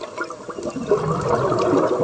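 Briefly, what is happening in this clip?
Scuba diver breathing through a regulator underwater.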